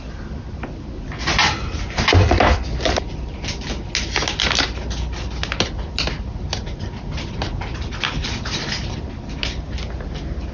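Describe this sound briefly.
Clear plastic zipper storage bag crinkling and rustling in irregular bursts as it is opened and handled.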